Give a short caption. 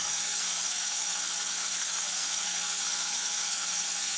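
Corded electric drill running steadily with a 12 mm bit boring into stone, a steady whine over the grinding.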